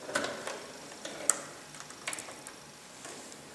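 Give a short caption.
Black fabric being handled and shifted at a sewing machine.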